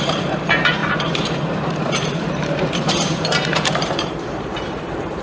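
Metal track tools clinking and scraping against steel rails and ballast stones in a string of irregular sharp clinks, over a low steady hum that stops about three and a half seconds in.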